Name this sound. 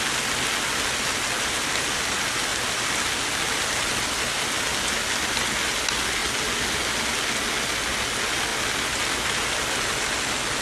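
water spray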